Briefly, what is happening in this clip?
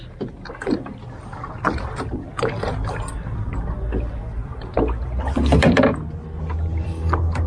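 Knocks and rattles of a walleye being handled and netted in an aluminium fishing boat.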